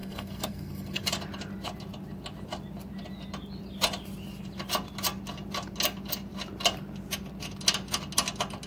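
Irregular sharp clicks and small metallic taps as a 10 mm nut is spun off the scooter's ignition coil mounting bolt by hand and the metal bracket is handled, some clicks coming in quick clusters. A steady low hum runs underneath.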